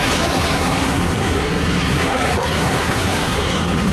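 Asphalt paver's diesel engine running with a steady low drone while it lays the road surface, with a faint snatch of distant voices about two and a half seconds in.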